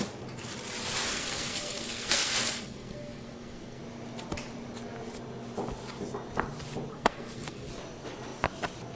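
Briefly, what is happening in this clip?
Bakery work clatter: a few sharp knocks and small clicks of pans and tools over a steady machine hum.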